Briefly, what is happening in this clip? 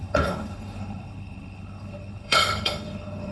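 A metal serving spoon clinking against an aluminium pot and a plate as cooked rice is scooped out.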